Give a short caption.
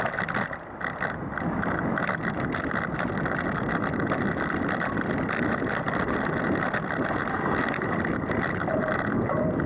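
Bicycle riding over a rough dirt trail, picked up by a camera mounted on the bike: steady tyre noise on the ground with frequent clicks and rattles as it jolts over bumps.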